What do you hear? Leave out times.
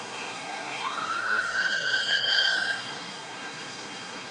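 Traffic running on a wet road.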